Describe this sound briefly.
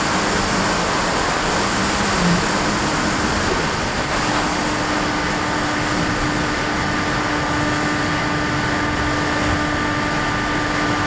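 Small model aircraft's motor and propeller running steadily, heard from on board, with a loud rush of air and water noise.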